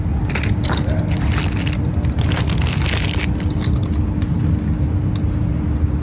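Crackling, crinkling handling noise from store merchandise being handled with gloved hands. There is a dense run of it for about three seconds, then scattered light clicks, over a steady low background hum.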